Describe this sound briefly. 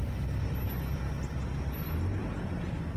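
Tank cars of a CSX manifest freight train rolling past on the rails.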